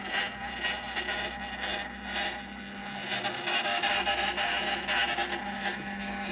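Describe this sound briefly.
Small electric motor driving a model elevator car along its shaft, running with a steady whirring, scraping sound.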